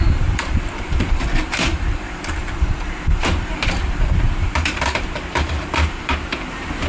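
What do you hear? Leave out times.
Irregular clicks and knocks of a small screwdriver and plastic and metal parts as a Dell laptop is taken apart, ending with the motherboard being lifted out of its plastic base.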